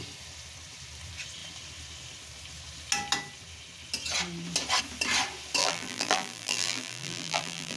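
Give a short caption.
Chicken pieces frying with a low steady sizzle in a pan.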